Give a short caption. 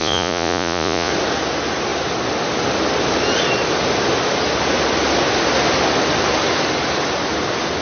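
Steady rushing outdoor noise.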